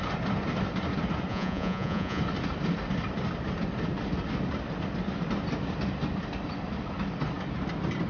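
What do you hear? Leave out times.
LMS Stanier Class 5 4-6-0 steam locomotive hauling a train of carriages past, with the carriage wheels clattering over the rails.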